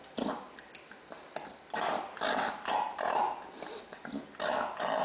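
English bulldog sniffing and snuffling noisily with its nose to the floor, a run of loud, rough breaths in two bouts, the first starting about one and a half seconds in.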